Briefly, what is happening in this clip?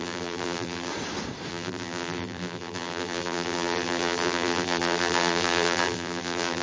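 Long rake of high-sided open freight wagons of an electric-hauled goods train rolling past close by.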